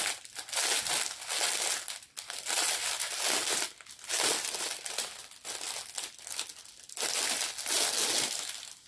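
Small plastic bags of round diamond-painting drills crinkling as they are handled and sorted, in irregular bursts.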